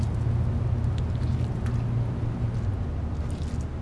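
Hands rubbing butter over raw turkey leg skin: faint soft squishing and small scattered clicks over a steady low hum.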